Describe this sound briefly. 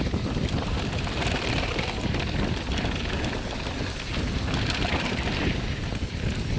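Wind buffeting the microphone of a mountain bike moving at speed downhill, over the steady rumble of its tyres rolling on a packed dirt and gravel trail. The higher hiss swells a couple of times along the way.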